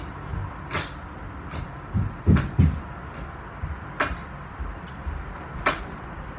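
Free-standing punching bag rocking on its spring stem, giving irregular sharp ticks about once a second, with two soft knocks close together near the middle.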